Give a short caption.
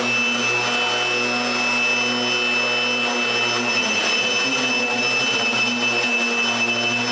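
Electric leaf blower powering a homemade hovercraft, running steadily at full speed.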